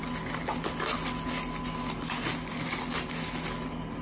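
Plastic wrapping and a stack of glossy printed cards being pulled open and handled: light rustling with a handful of short, sharp crinkles and snaps.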